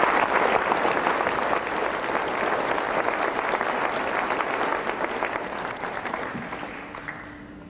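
Audience applauding, the clapping fading away over the last two seconds or so.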